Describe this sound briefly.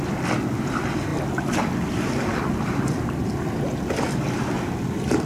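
Wind buffeting the microphone over shoreline water ambience, with scattered small clicks and splashes. Under it runs a low steady drone from the passing bulk carrier.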